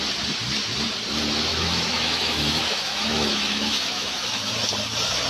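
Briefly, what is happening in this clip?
Suzuki Katana 4x4 engine revving up and down in low gear as it drives through mud past the listener.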